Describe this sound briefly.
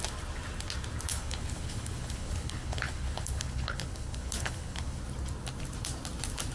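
Wood fire in a fire pit crackling.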